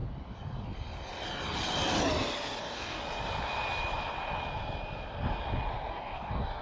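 Traxxas X-Maxx RC monster truck with a Castle XLX2 brushless motor on 8S, passing at top speed. Its high electric whine rises as it approaches, is loudest about one and a half seconds in, then drops in pitch and fades as it speeds away. Wind buffets the microphone throughout.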